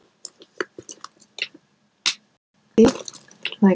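Light handling of a fabric purse: faint rustles and small clicks, then one sharp click a little over two seconds in from its metal snap closure, which is very strong and must be pulled hard.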